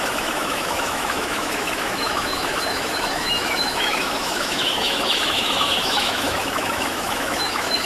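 Steady rushing background noise like running water, with a faint thin high tone that comes and goes twice.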